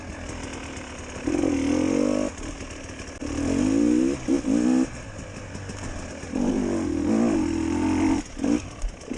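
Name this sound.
motorcycle engine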